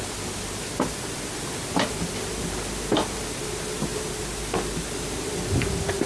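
A few faint, short knocks or ticks, roughly one a second at first and then more spaced out, over quiet room tone.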